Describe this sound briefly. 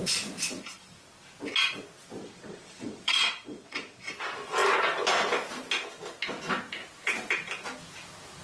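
Metal clinks, taps and scrapes of aluminium hose fittings, a union and tools being handled while braided oil-cooler hoses are fitted to a motorcycle engine.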